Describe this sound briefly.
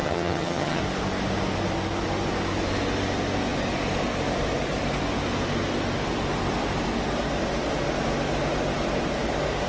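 A B-17 bomber's four Wright R-1820 Cyclone radial engines running steadily in flight, heard from inside the aircraft as a loud, even low hum with a constant rush of air noise.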